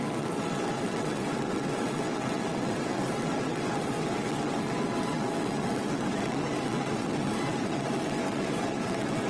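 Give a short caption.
Offset printing plate processor running with its rollers turning a plate through: a steady mechanical hum with a few faint constant whining tones above it.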